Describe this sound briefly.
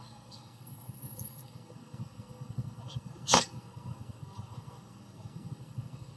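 A man in hypnotic trance breathing audibly through his open mouth.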